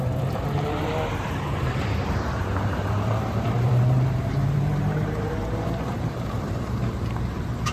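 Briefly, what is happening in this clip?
1980 Chevrolet C30 dump truck engine running as the truck is driven, the engine note rising and falling as it revs and settles several times.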